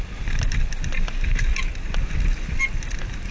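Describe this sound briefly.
Mountain bike riding fast down a dirt and gravel trail, picked up by a camera on the bike: tyre noise and wind rumble on the microphone, with frequent clicks and knocks as the bike rattles over bumps.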